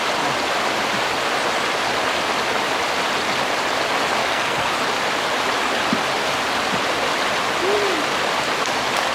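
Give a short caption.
Steady rush of flowing creek water, an even hiss that does not change.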